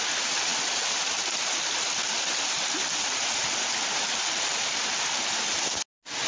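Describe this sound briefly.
Steady rush of running water from a stream.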